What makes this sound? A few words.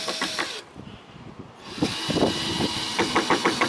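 cordless drill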